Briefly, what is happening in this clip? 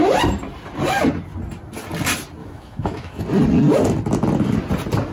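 A zipper on a packed bag being pulled shut in about four rasping pulls.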